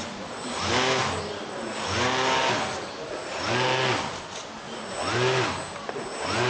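Electric motor and propeller of a homemade radio-controlled model plane, throttled up and down over and over. The whine rises and falls in pitch about every second and a half.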